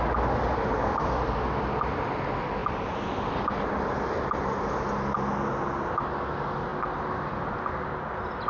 Extract 6: Traffic lights and the walk into Pankow Bürgerpark. The 5 Pankow Soundwalks project took place during spring 2019 and April 27 2020 was the first anniversary. In celebration I walked the same route starting at Pankow S&U Bahnhof at the same time. The coronavirus lockdown has made significant changes to the soundscape. Almost no planes are flying (this route is directly under the flight path into Tegel Airport), the traffic is reduced, although not by so much, and the children's playgrounds are closed. All important sounds in this area. The walk was recorded and there are six extracts on the aporee soundmap.